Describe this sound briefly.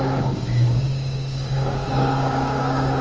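Denford Turn 270 Pro CNC lathe running with its spindle at 2800 RPM, the tool taking roughing cuts on an aluminium billet.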